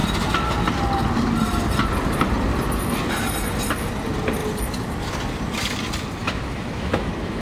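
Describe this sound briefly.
Green Milan ATM Sirio tram (7000 series) running along the rails past a platform, with a steady low rumble. Its wheels squeal in short high-pitched tones on and off throughout.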